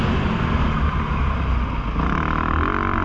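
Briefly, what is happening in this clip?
Motocross dirt bike engine being ridden hard around a track, its pitch climbing and dropping over and over with throttle and gear changes.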